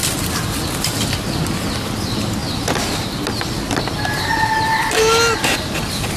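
Forest ambience with a handful of sharp, scattered clicks and crackles. About four seconds in comes a short, steady whistled animal call, followed by a brief lower call.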